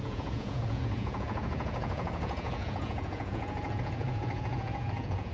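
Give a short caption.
Diesel tractor engines running close by with a steady low, pulsing throb.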